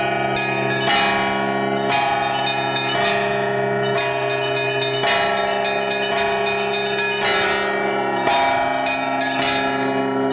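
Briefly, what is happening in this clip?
Russian Orthodox church bells rung by one ringer pulling ropes tied to the clappers of fixed bells: small bells chime in a quick running pattern over the sustained tones of larger bells.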